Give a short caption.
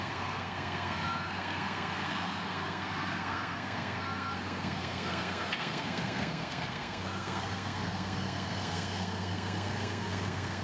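Diesel engine of an O&K K50 quarry dump truck running as the truck drives.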